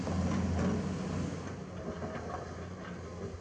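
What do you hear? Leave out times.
Diesel hydraulic excavators running under load, with rock and stones clattering as the buckets dig.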